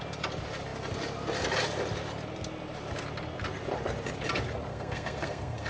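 Hyundai mini excavator's diesel engine running steadily while its bucket digs into rocky soil, with scattered knocks and scrapes of stones and dirt, loudest about two seconds and four seconds in.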